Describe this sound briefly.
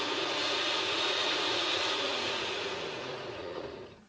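Countertop blender with a glass jar puréeing soaked dried chile peppers in a little water: a few faint clicks as the lid and controls are handled.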